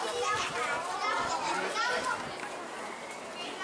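Background voices of visitors, children among them, talking and calling out, mostly in the first couple of seconds, with no clear words.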